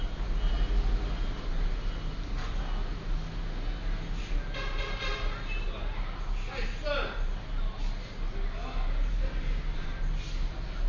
Zhonghe Rd., Zhongli Dist. - At the bus stop
At the bus stop, Station hall